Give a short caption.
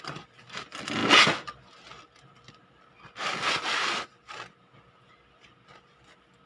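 Serrated bread knife sawing through a crusty sourdough loaf on a wooden cutting board: bouts of rasping, crackling strokes as the blade cuts the crunchy crust, with short pauses between.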